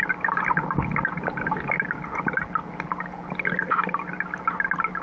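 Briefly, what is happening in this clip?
Stream water trickling, heard underwater: a dense, irregular patter of faint ticks and pops, with a low steady hum beneath.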